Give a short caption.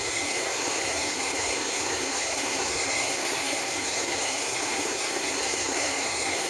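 Steady cabin noise inside a Boeing 767-400 with its engines shut down: an even hiss of ventilation air with a thin, steady high whine.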